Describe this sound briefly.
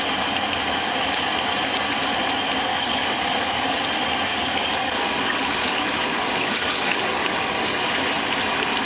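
A loud, steady mechanical hum, like a motor or pump running without a break.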